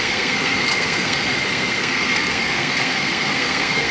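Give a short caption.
Steady running noise of a vehicle heard from inside, with a thin, steady high whine.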